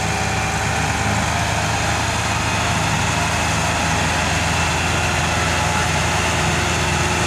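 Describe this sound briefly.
Massey Ferguson 260 tractor's three-cylinder diesel engine running steadily as it hauls a trolley loaded with sugarcane.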